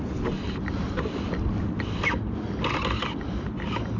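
Fly line being stripped in by hand through the rod guides while playing a small hooked brown trout: a string of short rasping pulls and clicks, the busiest run of them about three seconds in.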